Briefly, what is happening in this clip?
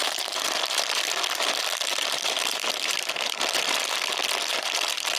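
Plastic sweet bag crinkling as it is handled and opened.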